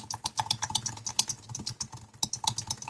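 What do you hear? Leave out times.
Fast typing on a computer keyboard.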